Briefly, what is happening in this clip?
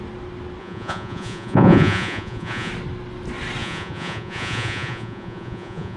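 MDF panels being fastened and fitted into a box frame: a run of short, sharp clicks and knocks.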